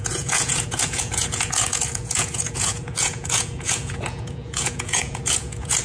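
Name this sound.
salt shaker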